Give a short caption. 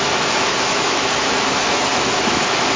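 Boat's engine running steadily under way, a constant low drone, with the rushing hiss of the wake churning behind the stern.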